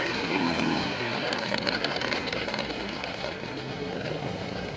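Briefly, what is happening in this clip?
Motorcycle engine running at road speed under a steady rush of wind on the microphone.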